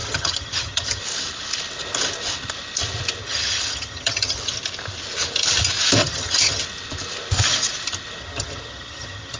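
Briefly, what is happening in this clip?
Handling noise from gloved hands working a laptop's motherboard and plastic case: scattered small clicks, taps and rustles at irregular intervals.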